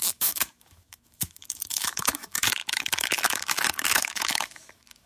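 Thin plastic wrapper crinkling as it is peeled off a toy ball: a few sharp crackles at first, then a long spell of dense crinkling from about two seconds in.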